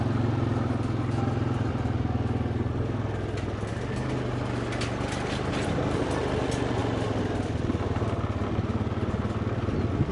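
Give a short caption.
Farm vehicle engine running steadily while driving across a pasture.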